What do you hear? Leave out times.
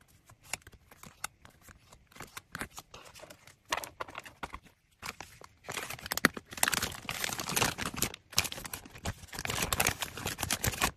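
Plastic wrappers and clear plastic bags crinkling and rustling as small packaged items are handled and packed by hand, with light scraping of paper sticker sheets.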